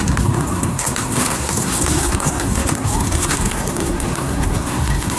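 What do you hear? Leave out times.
Handling noise from a cardboard pen box and its clear plastic tray of sketch pens being moved and touched: scattered light clicks and crackles over a steady low background rumble.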